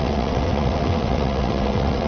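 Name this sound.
truck engine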